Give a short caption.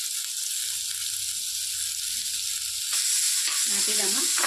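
Chopped onion, carrot, green chilli and capsicum sizzling in hot oil in a kadai, with a metal spatula stirring and scraping through them.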